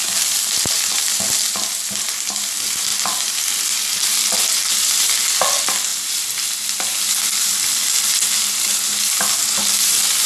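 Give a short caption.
Shallots, dried red chillies and cashew nuts sizzling in oil in a nonstick pan, stirred and scraped with a wooden spatula. Irregular short scraping strokes sound over a steady frying hiss as the mixture is sautéed until browned, ready for grinding into a paste.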